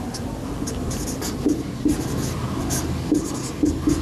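Marker pen writing on a whiteboard: a run of short scratchy strokes with small taps, over steady room noise.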